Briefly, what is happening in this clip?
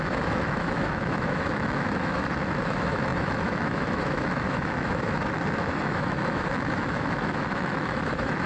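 Steady running noise of an RC car's motor and drivetrain as it drives, unbroken throughout with a faint held whine.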